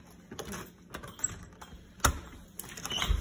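A few scattered clicks and knocks, the loudest a little past halfway, with a brief squeaky, wavering sound just before the end.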